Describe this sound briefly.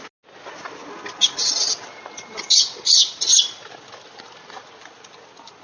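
Newborn macaque screaming in distress as a juvenile monkey pulls at its arm. It gives four shrill squeals.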